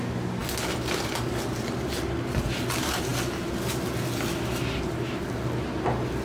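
Plastic cling film crinkling as it is peeled off a glass mixing bowl: a run of short, irregular crackles starting about half a second in, over a faint steady hum.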